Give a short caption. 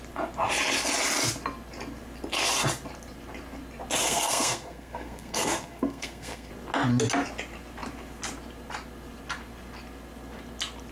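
Jjajang (black-bean-sauce) instant noodles slurped from a bowl with chopsticks.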